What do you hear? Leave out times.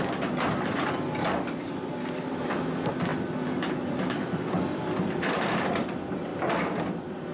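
Excavator's diesel engine running steadily while its ripper tooth digs into blasted granite, with irregular knocks, clanks and grinding of steel against rock.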